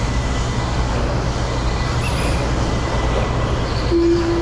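Steady running noise of electric RC stadium trucks racing on an indoor dirt track, over a low hum. About four seconds in, a short single-pitched tone is the loudest sound.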